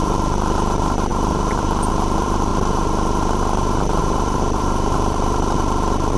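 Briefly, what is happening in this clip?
Steady, unchanging machine hum with several constant high-pitched whines, from the sewer CCTV inspection equipment running while the camera crawls through the pipe.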